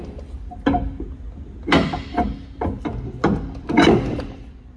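Steel drive flange being worked onto the splined end of a Land Rover Series III rear half shaft and over the hub studs: about seven separate metal-on-metal clinks and knocks, each with a short ring, the sharpest near the start, about two seconds in and about four seconds in.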